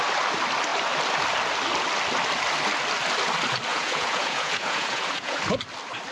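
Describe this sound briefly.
A stream flowing, a steady even rush of water.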